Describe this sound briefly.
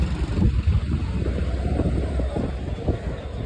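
Motor vehicle engine running amid street traffic noise.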